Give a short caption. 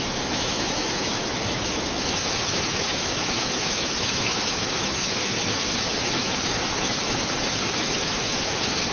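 Heavy rain falling steadily, an even rushing hiss.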